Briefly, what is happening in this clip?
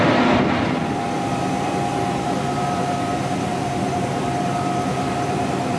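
Route bus engine running with a steady hum and cabin noise.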